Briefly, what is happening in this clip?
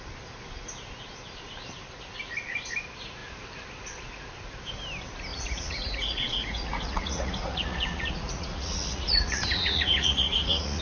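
Several wild birds chirping and singing.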